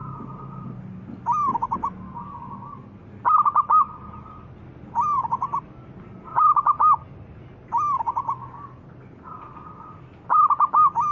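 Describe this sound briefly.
Zebra dove (perkutut) cooing.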